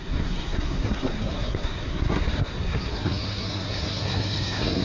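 Diesel fuel bowser: a few knocks as the nozzle and hose are handled, then a steady high whine from about two and a half seconds in as the pump runs up, over a steady low hum.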